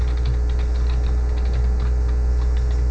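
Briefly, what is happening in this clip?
Computer keyboard being typed on, irregular key clicks as code is entered, over a steady low hum.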